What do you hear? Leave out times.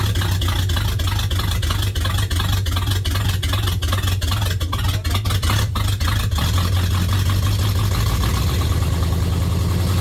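Mercedes-Benz 500SEL's M117 V8, its top end freshly overhauled and fitted with later 500/560 cylinder heads, idling steadily on its first run after the rebuild.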